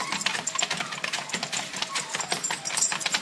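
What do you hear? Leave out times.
A small dog's claws tapping quickly and evenly on a running treadmill belt, a fast run of light clicks, over a faint steady treadmill hum.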